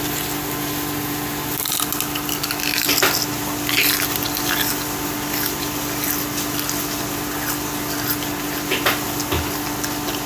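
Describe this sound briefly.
Crisp lettuce being bitten and chewed right at the microphone: scattered sharp crunches.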